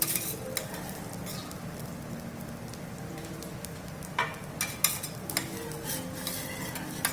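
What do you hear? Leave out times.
Food sizzling steadily on a steel teppanyaki griddle.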